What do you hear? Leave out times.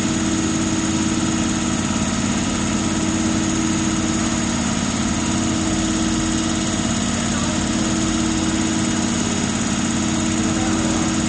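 Common-rail injector test bench running steadily, its drive motor and high-pressure pump making a constant mechanical hum while a Denso injector is tested.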